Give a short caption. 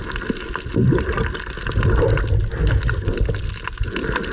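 Muffled sloshing and gurgling of water around a GoPro camera held underwater while diving, with small knocks and scrapes from handling a crab net on the sea floor.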